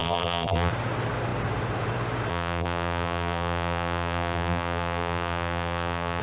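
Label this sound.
train horn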